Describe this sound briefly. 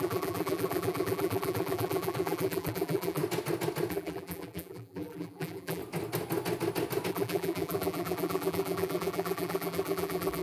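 CNY computerized embroidery machine stitching at speed, a fast even needle rhythm over a steady motor hum.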